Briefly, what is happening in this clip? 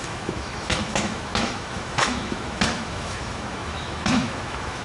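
Boxing gloves punching a tree trunk: irregular sharp thuds, often two or three in quick succession.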